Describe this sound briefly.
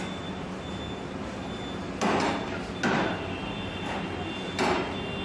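Steel ladle and tongs clanking against a steel tray, in irregular sharp metallic clacks that come in clusters over steady background noise.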